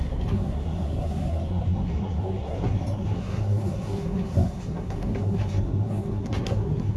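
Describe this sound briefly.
Hess Swisstrolley 4 articulated trolleybus running on electric power from its overhead wires: the electric traction drive whines in pitch that slowly rises and falls as the bus speeds up and slows, over a steady low rumble of the ride, with scattered short rattles and clicks.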